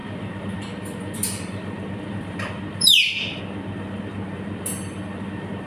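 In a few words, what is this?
parrot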